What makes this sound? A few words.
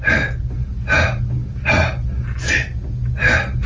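breathing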